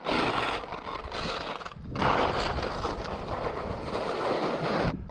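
Skis ploughing fast through deep powder snow: a loud, rushing hiss of skis and snow spray, broken by three brief lulls between turns, dying away at the end as the skier stops in the snow.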